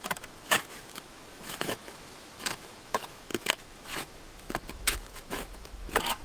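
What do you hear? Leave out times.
Small spade scraping and clinking through gritty ash and stones in a fire pit, with a hand brush sweeping the ash.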